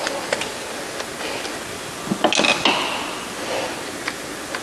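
Small plastic clicks and rattles from fuel-injector wiring connectors being unlocked and unplugged by hand, with a quick cluster of sharp clicks about halfway through as the loudest moment.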